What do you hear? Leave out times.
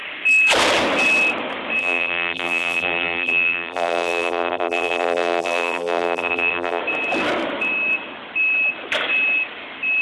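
A hydraulic excavator's demolition attachment tearing and crunching into the thick steel shell of a large sphere, with loud grinding and screeching in stretches and sharp metallic knocks.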